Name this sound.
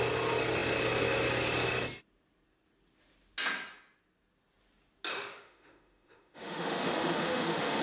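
lathe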